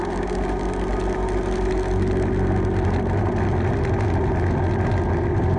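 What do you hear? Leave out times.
Steady low drone of a bike being ridden along a road.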